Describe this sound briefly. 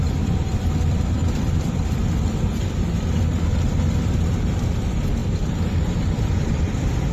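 Yanmar AW70GV combine harvester running steadily while cutting rice, heard up close.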